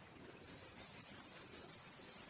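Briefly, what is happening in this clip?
Steady, high-pitched drone of a chorus of insects.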